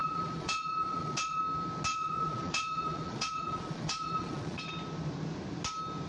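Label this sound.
hammer on anvil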